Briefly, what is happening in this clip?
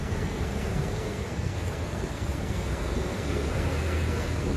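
Street ambience.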